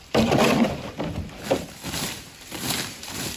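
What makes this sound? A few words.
rake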